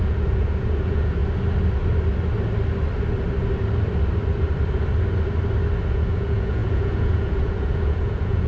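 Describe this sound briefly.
Steady flight-deck noise of a Learjet 60XR on final approach with gear and flaps down: airflow rumble with a constant engine hum.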